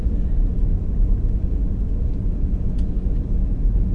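Low, steady rumble of a twin-engine jet airliner flying overhead.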